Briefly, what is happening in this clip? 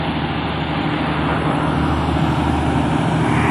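Diesel engine of a MAN tractor unit hauling a loaded lowbed trailer up the incline, running steadily and growing louder as it approaches.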